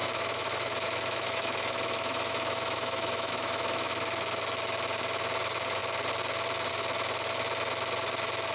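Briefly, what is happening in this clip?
Small film projector running steadily: an even mechanical whir with a constant hum and a steady high tone that never changes.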